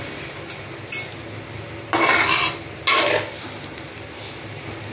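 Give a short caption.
A metal ladle stirs sliced banana-stem pieces in simmering broth in a metal pot. It gives a few sharp clinks against the pot and short wet scrapes between them.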